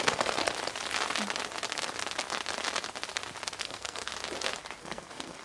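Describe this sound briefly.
Rain falling on an umbrella close above the microphone: a dense, irregular run of small ticks from the drops.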